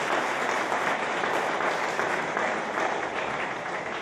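Audience applauding, a dense patter of many hands clapping that slowly dies away toward the end.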